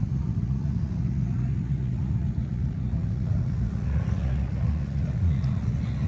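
Low, steady rumble of idling vehicle engines.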